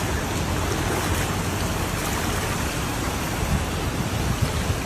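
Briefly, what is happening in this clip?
Steady rush of floodwater, with wind buffeting the microphone.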